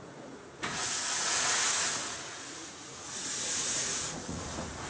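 Steam locomotive Dolgoch, a Fletcher Jennings 0-4-0 well tank, hissing steam from its open cylinder drain cocks as it moves slowly along the platform. The hiss surges loudly twice, about a second in and again after three seconds, with a lower hiss between.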